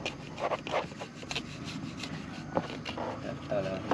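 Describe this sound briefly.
A small brush scrubbing across the fins of a Honda CBR250RR radiator, a dry rubbing broken by many small ticks and scratches, to clear out insects and dirt lodged in it. A steady low hum runs underneath.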